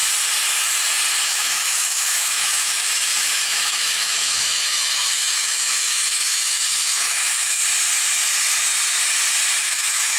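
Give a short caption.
Steam locomotive LMS Black Five 44932 letting off steam in a steady, loud hiss.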